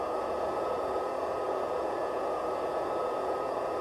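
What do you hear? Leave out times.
Model locomotive sound decoder (Massoth eMotion XLS in an LGB Ge 6/6 I 'Crocodile') playing the standing electric locomotive's running sound through the model's speaker: a steady whirring hiss with a high whine held level.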